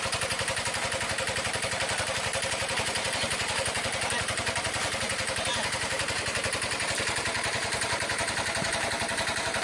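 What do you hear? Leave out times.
Small engine driving a water pump that drains the pond, running steadily at speed with a rapid, even exhaust beat.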